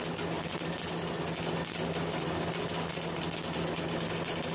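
CO2 MIG welding arc crackling steadily with dense, rapid spatter pops as a vertical bead is run.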